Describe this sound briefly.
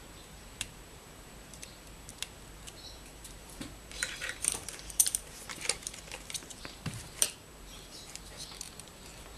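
Scattered light clicks, taps and rattles of small metal and plastic parts of an electric grass trimmer's motor handled by hand.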